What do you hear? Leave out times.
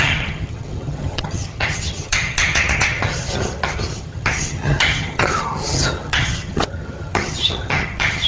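Chalk writing on a blackboard: quick runs of sharp clicks and taps as the chalk strikes and moves across the board.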